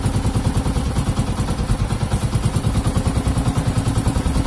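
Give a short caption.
Engine of a motorized outrigger fishing boat running steadily and loud, with an even, rapid beat.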